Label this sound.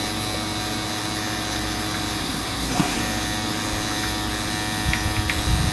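tattoo machine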